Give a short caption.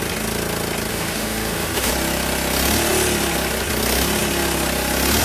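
Freshly rebuilt Bashan/Jianshe 250 cc single-cylinder four-stroke ATV engine, started by bridging the starter relay: a couple of short bursts of cranking.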